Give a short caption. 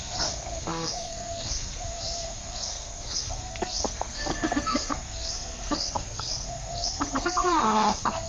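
Chickens clucking.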